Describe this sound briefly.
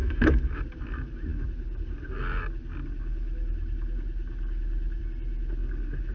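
Small outboard motor idling in neutral, a steady low hum.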